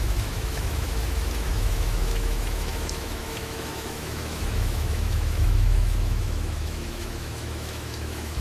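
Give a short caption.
Rain falling steadily, with a low rumble underneath that swells and fades several times.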